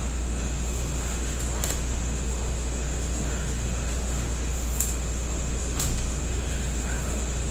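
Steady low electrical hum with a faint high-pitched whine, and a few soft ticks about one and a half, five and six seconds in.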